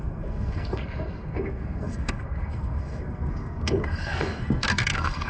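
Steady low wind-and-water noise around a small drifting fishing boat, with a few light clicks and knocks near the end as a small fish is swung in on the line.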